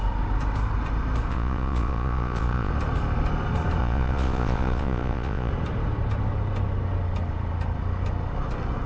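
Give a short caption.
Motorcycle being ridden at a steady speed, its engine running under a steady low wind rumble on the microphone, with frequent small clicks.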